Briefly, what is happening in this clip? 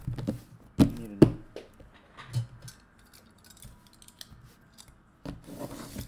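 Sealed trading-card box being cut and torn open: a series of separate sharp snips and knocks as its plastic wrap and tape are cut.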